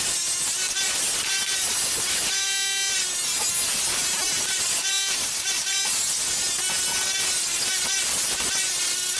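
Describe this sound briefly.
Bulle 6-inch bench polisher running steadily, its buffing wheel whirring and hissing against a steel machete blade pressed to it for polishing.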